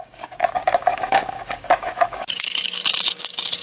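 Hand can opener cutting into the rim of a badly rusted old tin can: a string of irregular sharp metal clicks and crunches, with a scraping rasp near the end.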